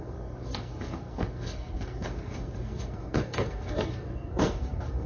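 A handful of scattered sharp knocks and taps, the two loudest about three and four and a half seconds in, over a low steady rumble.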